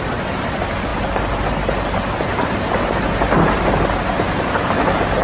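Steady hiss and crackle of an old optical film soundtrack, with scattered irregular clicks and pops that come more often in the second half.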